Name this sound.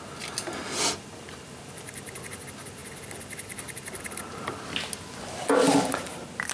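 marker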